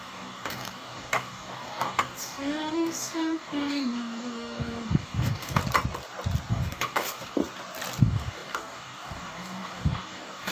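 Metal food cans knocking and clinking against each other and against a cardboard box as they are picked up and restacked by hand, in a run of irregular short knocks.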